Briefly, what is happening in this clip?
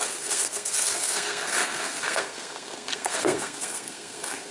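A cat biting and pawing at a small valerian cushion on a carpet.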